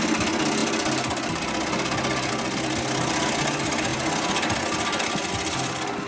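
A wood lathe spinning a dry mountain ash (rowan) blank while a large spindle gouge cuts into it: a loud, steady rasping hiss of shavings peeling off, with a fast fine chatter and the low hum of the lathe under it. The cut lightens near the end.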